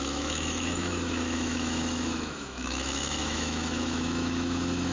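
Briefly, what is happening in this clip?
Caterpillar D6R XL bulldozer's diesel engine working under load.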